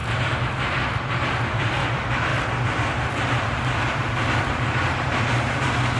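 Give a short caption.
Western Maryland Scenic Railroad 1309, an ex-Chesapeake & Ohio 2-6-6-2 articulated steam locomotive, working hard with a rapid, steady beat of exhaust chuffs that grows louder as it approaches and is loudest as it passes.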